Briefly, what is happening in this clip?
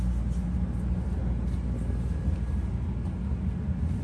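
Steady low rumble and hum inside a Bombardier 5000-series rapid-transit car as it draws along the platform and stands at the terminal station.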